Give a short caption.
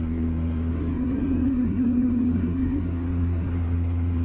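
A BMW S54 3.2-litre inline-six, heard from inside the cabin, pulling steadily at low to middle revs with a deep intake drone.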